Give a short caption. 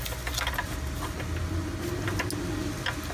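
Plastic wiring connectors at a Honda Odyssey's front VTEC solenoid being unlatched and handled, giving scattered sharp clicks and rattles over a steady low background rumble.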